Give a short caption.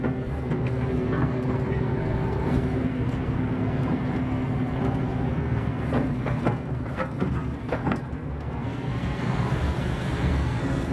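KATO crawler excavator's diesel engine running under load, heard from the operator's cab, its note shifting as the hydraulics swing the boom and the bucket digs and dumps soil. A few knocks and scrapes from the bucket in the dirt.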